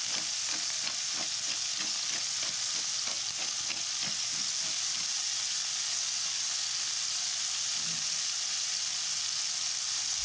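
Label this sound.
wok frying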